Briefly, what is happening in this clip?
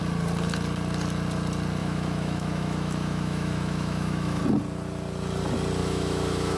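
The small gas engine of an Ariens 22-ton hydraulic log splitter runs steadily while ash rounds are split. Its note shifts now and then as the ram works through the wood.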